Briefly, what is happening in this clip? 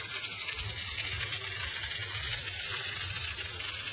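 Steady sizzling and fine crackling of halved shrimp searing on a hot griddle plate.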